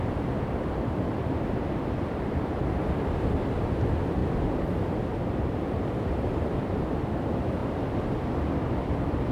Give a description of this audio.
In the dock, sound of the waves, Zoom H2n MS +XY